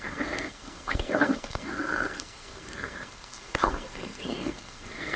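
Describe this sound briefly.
A woman whispering faintly and breathily, close to the microphone, with small mouth clicks in between.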